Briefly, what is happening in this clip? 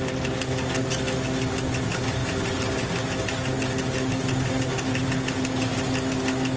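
Cab noise of an FS E.636 electric locomotive under way: a steady, unchanging hum from the locomotive's electrical machinery over the running noise of the wheels on the rails.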